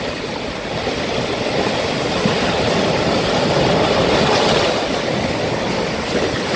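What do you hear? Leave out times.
Sea waves breaking and washing over a flat rock shelf.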